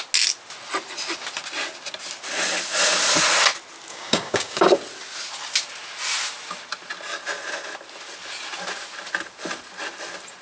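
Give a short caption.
Scattered sharp taps, clicks and light clinks of hand-work at a wooden bookbinding sewing frame.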